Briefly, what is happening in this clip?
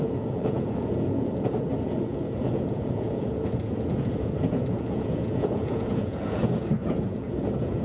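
Steady running noise of a JR Kyushu passenger train at speed, heard from inside the carriage.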